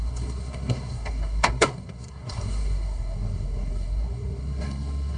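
Ford 5.4L Triton V8 of a 1997 Econoline E250 van idling steadily. Two sharp latch clicks about one and a half seconds in as the passenger door is opened.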